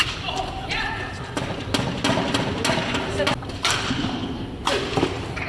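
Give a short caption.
Badminton smash.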